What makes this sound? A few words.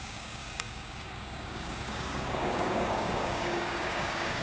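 truck engine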